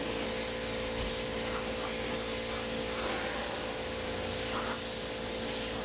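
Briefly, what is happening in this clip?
Compressed-air gravity-feed spray gun laying down yellow paint, giving a loud, steady hiss of air and atomised paint over a low steady hum.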